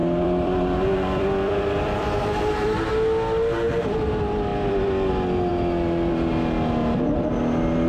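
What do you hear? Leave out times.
Late Model Stock car's V8 engine heard from inside the cockpit at racing speed.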